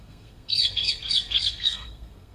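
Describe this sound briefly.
Alexandrine parakeets giving two bursts of rapid, harsh screeching calls.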